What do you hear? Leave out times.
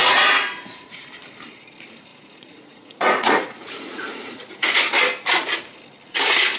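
Thin 1 mm steel plates being handled and stacked: a series of metallic clanks, scrapes and rattles.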